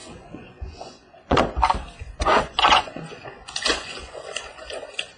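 Cardboard trading-card boxes and their plastic wrapping handled on a wooden table: a soft rustle, then a run of sharp knocks and taps as boxes are picked up and set down, the loudest about a second in.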